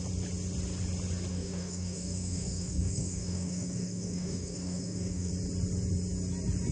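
A steady low motor hum with a steady high hiss above it.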